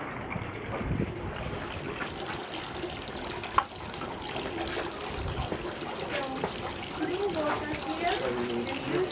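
Water trickling from a bamboo spout into a stone purification basin and splashing from bamboo ladles, with one sharp knock about halfway through.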